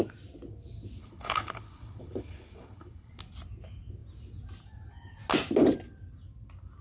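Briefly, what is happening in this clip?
Plastic foam-dart toy rifle being cocked and fired.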